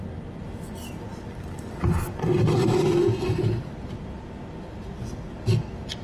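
Light handling of small objects on a miniature wooden set: a sharp knock, then about a second and a half of rustling and rubbing, then two small taps near the end.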